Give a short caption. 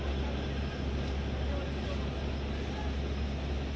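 Steady low drone of sugar-factory machinery.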